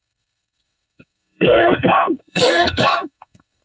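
A person clearing their throat twice: two short bursts about a second apart, each well under a second long.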